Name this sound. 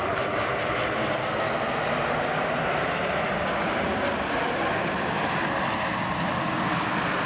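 jet airliner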